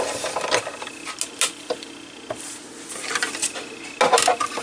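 Big Shot die-cutting machine being loaded and run, its plastic cutting plates and platform giving a handful of scattered sharp clicks and knocks.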